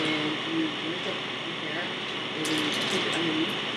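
A woman talking quietly and indistinctly, in two short stretches, over a steady hiss from a faulty recording.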